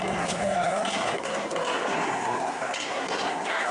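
Skateboard wheels rolling over concrete and ramps, with several sharp clacks of the board, and short calls from voices nearby.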